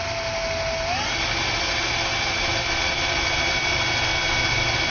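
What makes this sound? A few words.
power tool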